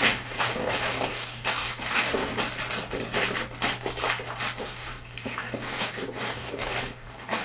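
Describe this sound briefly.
Plastic bag crinkling and many small foam balls clicking and tumbling as they are poured from the bag into a plastic Nerf blaster hopper.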